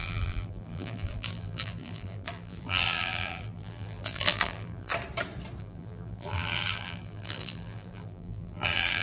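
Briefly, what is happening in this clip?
New Barnett Kevlar friction discs and steel clutch plates being stacked onto the clutch hub of a Harley-Davidson Road Glide, giving many light, irregular metallic clicks and clinks. A few short breaths sound between them.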